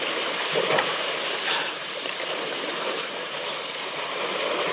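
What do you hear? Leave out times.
Elephants wallowing in a muddy waterhole, with occasional sloshing and splashing over a steady outdoor hiss and scattered short, high bird chirps.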